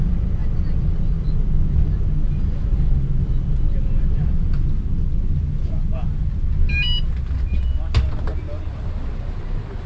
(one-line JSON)
{"title": "vienna, rathausplatz, tram - wien, rathausplatz, strassenbahn", "date": "2008-05-20 23:40:00", "description": "international city scapes - social ambiences and topographic field recordings", "latitude": "48.21", "longitude": "16.36", "altitude": "187", "timezone": "Europe/Berlin"}